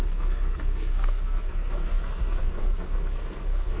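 Off-road vehicle driving slowly over a rough dirt trail, heard from inside the cab: a steady low rumble from the engine and tyres, with scattered small knocks and rattles.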